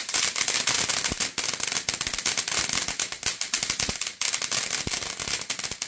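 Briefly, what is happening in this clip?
TNT Fireworks Lava Dome fountain burning.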